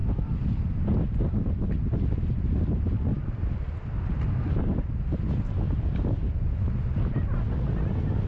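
Heavy wind rumble on the camera microphone over rushing river water, with irregular splashes of paddles dipping alongside an inflatable raft.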